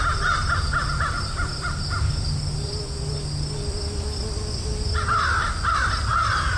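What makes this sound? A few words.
birds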